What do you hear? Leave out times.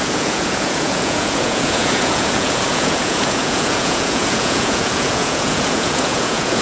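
A fast, rocky river rushing over rapids: a steady, unbroken sound of running white water.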